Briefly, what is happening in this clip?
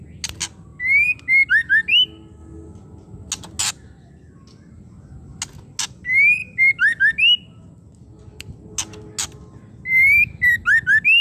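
Female white-rumped shama calling.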